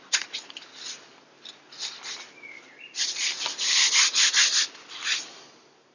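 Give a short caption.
Paper and a softcover book being handled: a page rustling.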